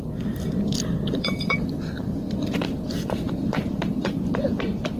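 Someone eating fried chicken wings: irregular crisp bites and crunches while chewing.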